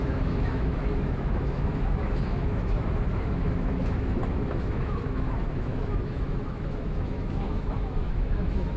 Formosa Boulevard Station, Kaohsiung City - Walking in the station
Walking in the station
Xinxing District, Kaohsiung City, Taiwan